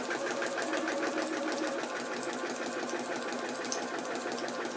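Janome DKS100 sewing machine running at a steady speed, stitching a straight seam through a sheet of paper, its needle going up and down in a fast, even rhythm.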